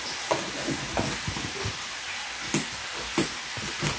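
Scattered light clicks and knocks of handling as a drone battery is rummaged for and picked up, over a steady faint hiss.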